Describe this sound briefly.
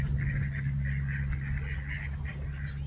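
Waterfowl calling on a lake.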